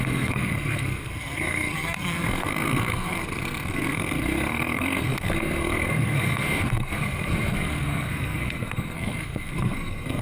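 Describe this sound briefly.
Motocross bike engine heard from a camera mounted on the bike, revving up and down as the rider works the throttle around the track.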